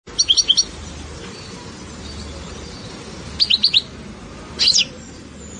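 European goldfinch (Moroccan chardonneret) chirping in three short bursts of quick high notes: about half a second in, near four seconds, and about five seconds in.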